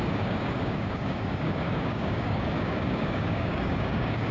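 Loud, steady rushing of water jetting from the Three Gorges Dam's open flood-discharge gates and crashing into the river below, an unbroken dense noise heaviest in the low range.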